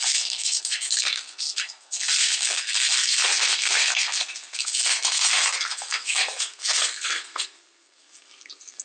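Plastic wrapper of a Panini Prizm Draft Picks card pack crinkling and crackling as it is handled and torn open, in quick irregular rustles that stop about seven and a half seconds in.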